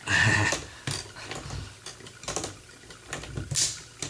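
Slip-joint pliers twisting a plastic wire nut tight onto a bundle of stripped copper wires: irregular clicks, creaks and a rasping scrape. The sharpest click comes near the end.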